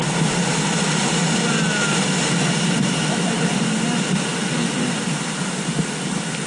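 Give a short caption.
Ocean surf breaking on a rocky shore and washing through the rocks: a steady rushing noise that swells and eases, with a few brief sharp clicks.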